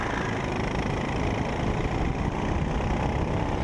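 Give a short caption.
Racing kart engine heard from on board, running hard throughout a lap. Its pitch rises and falls as the kart accelerates out of corners and lifts off for them.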